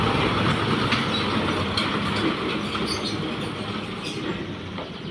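A light cargo truck driving past, its engine and tyres loud at first, then fading steadily as it moves away. Faint bird chirps come in near the end.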